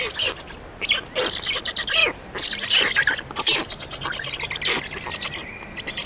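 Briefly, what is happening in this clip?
Black stork chicks calling in the nest.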